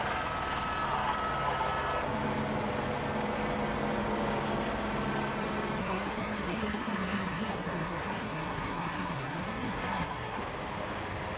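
Steady low hum of motor vehicle engines running, with street noise. The background changes abruptly about one and a half seconds in and again near the end.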